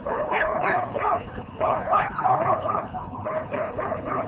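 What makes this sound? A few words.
animal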